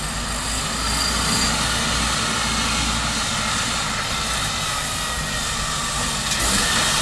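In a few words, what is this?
snowplough truck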